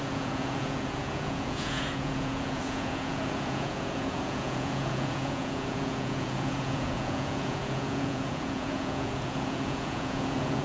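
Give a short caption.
Washington Metro 7000-series railcars standing with a steady hum from their rooftop air-conditioning and auxiliary equipment.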